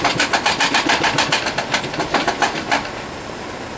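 Paintbrush dabbed rapidly against a canvas, about eight soft taps a second, then slower, scattered taps that stop a little before the end.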